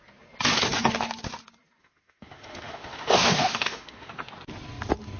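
A car tyre crushes a plastic toy tambourine: a crunch of cracking plastic with its metal jingles rattling and ringing for about a second. After a short silent gap, a second crush about three seconds in, glass splintering as a small glass-topped plastic case breaks under the tyre, then a few small clicks near the end.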